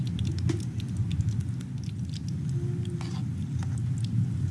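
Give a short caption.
Battered small fish frying in hot oil in a metal wok over a wood fire.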